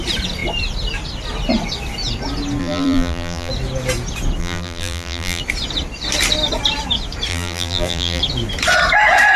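A rooster crows once, loudly, near the end, a call of about a second. Small birds chirp throughout, with a few softer low calls from the poultry.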